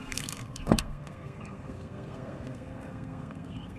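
Car door being opened: a brief clicking rattle of the handle and latch, then one sharp thump about a second in as the door unlatches, followed by low outdoor background.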